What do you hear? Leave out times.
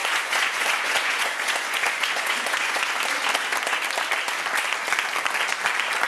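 Audience applauding, many hands clapping steadily.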